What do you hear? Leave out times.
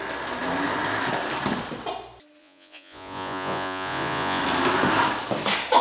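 Electric motor salvaged from a battery lawn mower, driving a mini bike's chain and rear wheel.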